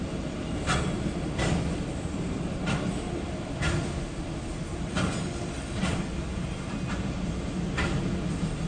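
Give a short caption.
Loaded autorack freight cars of a CSX train rolling past: a steady rumble of steel wheels on rail, broken by frequent irregular clicks and knocks as the wheels cross the rail joints.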